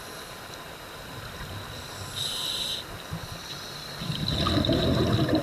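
Scuba diver breathing through a regulator underwater: a short inhalation hiss about two and a half seconds in, then a longer, louder burble of exhaled bubbles from about four seconds, and another inhalation hiss near the end.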